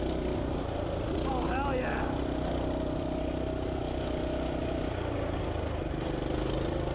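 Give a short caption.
Dirt bike engine running under way.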